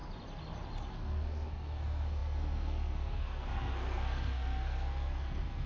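A MAN city bus drives past close by with its diesel engine running, giving a low, steady rumble.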